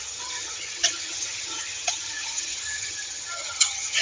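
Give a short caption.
Chicken adobo sizzling in a stainless steel pan while a metal spoon stirs it, clinking and scraping against the pan now and then.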